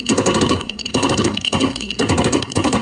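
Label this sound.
espresso machine pump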